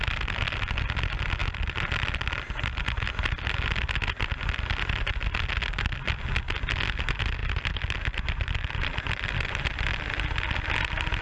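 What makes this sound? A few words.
kart engine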